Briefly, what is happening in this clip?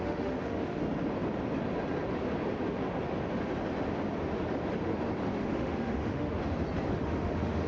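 Cars of a mixed freight train (boxcars, covered hoppers and gondolas) rolling past: a steady, loud noise of steel wheels running on the rails.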